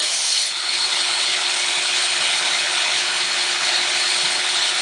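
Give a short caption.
Work Sharp electric belt knife sharpener running with its coarse red abrasive belt, a steel kitchen-knife blade held against it and grinding.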